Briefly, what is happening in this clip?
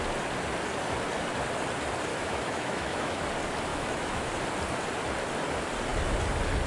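Mountain stream water rushing steadily.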